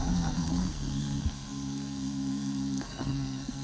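KTM Freeride 350 dirt bike's single-cylinder four-stroke engine running at a steady idle hum, which stops abruptly just before the end.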